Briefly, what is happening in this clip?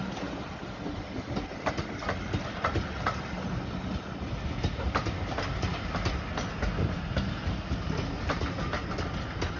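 Steam train hauled by BR Standard Class 4MT 4-6-0 No. 75014 Braveheart running past.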